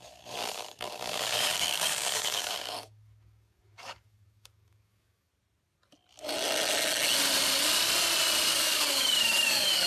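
Electric drill driving a hole saw of about 1¼ inch into a PVC sanitary tee. There are a few short trigger blips and a two-second run near the start, then a long continuous cut from about six and a half seconds in, its whine sagging and rising again as the saw teeth bite into the plastic.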